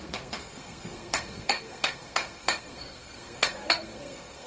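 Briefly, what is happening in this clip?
Metal blade tapping a sealed clay pot to crack it open for serving: a string of sharp, ringing taps in quick groups of two to five, about fourteen in all.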